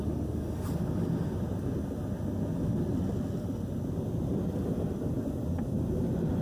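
Steady low rumble of a CN freight train's cars rolling past, heard from inside a car with rain on the glass.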